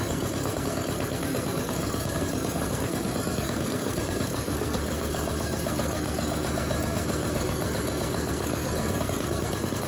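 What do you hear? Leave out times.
Honda Express 49 cc two-stroke single-cylinder scooter engine running on a bench test, firing in a fast, even rhythm, its throttle worked by hand at the carburetor.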